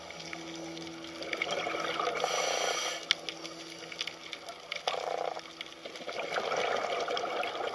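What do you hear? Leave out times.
Scuba diver breathing, heard underwater through a regulator.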